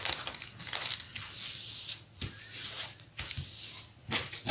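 Clear plastic protective film on a diamond painting canvas crinkling and peeling off the glue as hands lift and smooth it flat, in a series of short rustles.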